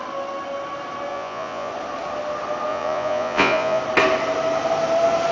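Meitetsu 3000-series-family electric train running past the platform, its motor whine rising slowly and steadily in pitch. Two sharp wheel clacks over a rail joint come about three and three and a half seconds in.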